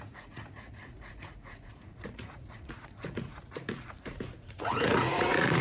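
Electric hand mixer switching on about four and a half seconds in and running steadily on its lowest speed, its beaters churning cake batter; before that, only faint scattered clicks.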